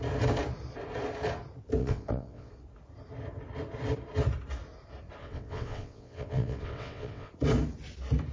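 Hand wood chisel paring and scraping wood in short, irregular strokes, cleaning up a cut so the newel post's notch will fit. A couple of louder knocks come near the end.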